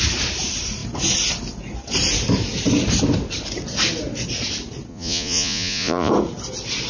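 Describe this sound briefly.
Sheets of paper and paper cutouts rustling and rubbing as they are slid and shuffled by hand, in irregular scrapes.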